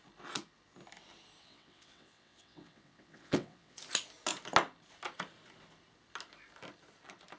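Scattered sharp clicks and taps of hands working on model railway track: a small hand driver pressing a track pin through a plastic sleeper into the baseboard, and a plastic curve-plotting tool being set on the rails. The loudest run of taps comes about three and a half to four and a half seconds in.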